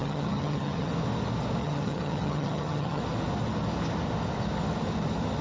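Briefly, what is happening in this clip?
Steady background rumble and hiss, even throughout, with no distinct events.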